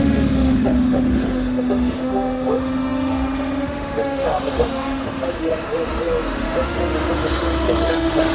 Silverstone Circuit, Towcester, UK - british motorcycle grand prix ... 2021
moto two free practice one ... maggotts ... dpa 4060s to MixPre3 ...